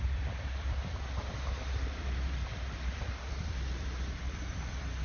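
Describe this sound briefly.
Heavy rain pouring steadily.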